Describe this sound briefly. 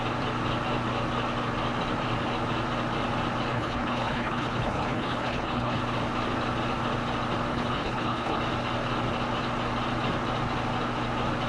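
Metal lathe running steadily with a constant motor hum.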